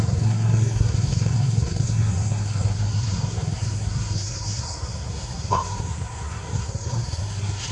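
Outdoor background: a steady low rumble with faint high chirping, like insects, throughout, and one short squeak about five and a half seconds in.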